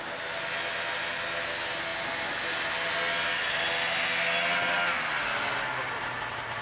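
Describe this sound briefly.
Snowmobile engines running as the sleds ride around.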